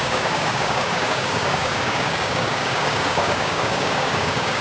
Soundscapes > Nature
Ambiance Old Mill Ribeira dos Caldeirões Loop Stereo 01
Old Mill - Close Recording - Loop Recorded at Ribeira dos Caldeirões, São Miguel. Gear: Sony PCM D100.